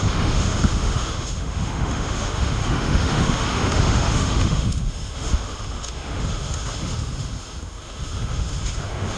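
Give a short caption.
Mountain bike descending a dirt and gravel trail, with wind rushing over the action camera's microphone, the tyres running over the loose surface and the bike rattling, the noise swelling and easing in surges.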